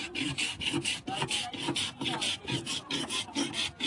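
A block of ice being shaved by hand on an ice-shaving plane, scraped back and forth across the blade in quick rasping strokes, about three or four a second.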